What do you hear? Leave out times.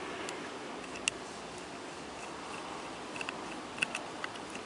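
A small screwdriver and tool tips clicking against a dynamic microphone's housing as the body is lined up and its screw driven in: scattered light ticks over a steady hiss.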